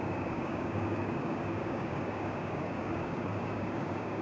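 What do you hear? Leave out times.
Steady, unbroken background drone with a low hum, like a running fan or machine; no knocks or changes.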